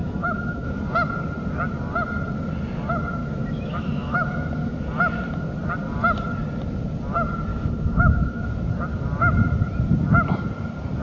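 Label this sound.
goose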